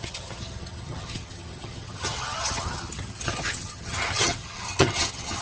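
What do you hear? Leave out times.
Gas burner of an OVENart Nero pizza oven running on a low flame with a steady low rumble.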